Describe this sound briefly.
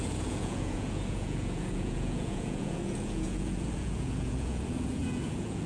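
Mercedes-Benz OH 1626 coach's rear-mounted diesel engine running as the bus pulls off and drives past: a low, steady rumble, with light road traffic around it.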